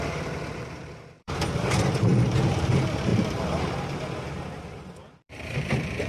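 Backhoe loader's diesel engine running during a house demolition, with people's voices over it and a few knocks about one and a half seconds in. The sound breaks off abruptly twice.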